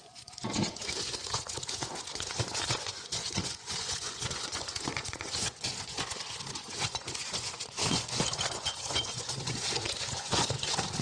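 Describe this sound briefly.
Packaging being handled and unwrapped.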